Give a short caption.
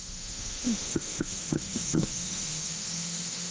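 Aerosol can of Gorilla heavy-duty spray adhesive hissing in a long steady spray onto foam board.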